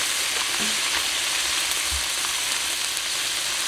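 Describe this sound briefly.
Pieces of pork sizzling in hot fat in a metal wok as they are stir-fried with a metal spatula.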